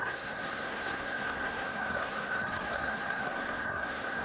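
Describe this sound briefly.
Airbrush spraying paint: a steady hiss of air with a steady high tone running through it.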